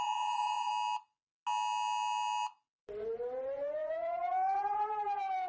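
iPhone emergency alert tone: two steady, harsh two-pitch blasts of about a second each, with a short gap between them. After a brief silence a civil defence siren starts, slowly rising in pitch and then falling again: Singapore's public warning siren.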